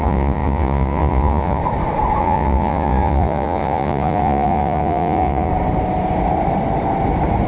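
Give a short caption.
Racing kart engine running hard, its whine rising and falling in pitch as the kart accelerates and slows.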